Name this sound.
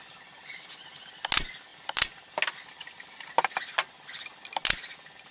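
wood knocking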